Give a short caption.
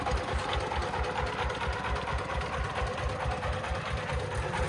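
Single-cylinder diesel engine of a three-wheeled công nông dump truck running with a steady, even chug.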